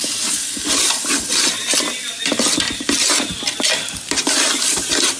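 Metal spoon stirring and scraping thick, wet biryani masala in a large aluminium pot, in quick irregular strokes, mixing the beef cooking water into the masala.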